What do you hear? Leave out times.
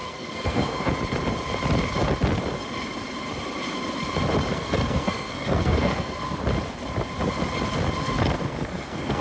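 Eurocopter Dauphin-family navy helicopter with a fenestron tail rotor hovering low and setting down, its rotor and turbines running with a steady high whine throughout.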